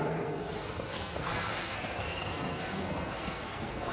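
Scuffling on a concrete floor: a body and clothing dragged along it, with shoes scraping and shuffling, a steady rustling scrape with a few faint knocks.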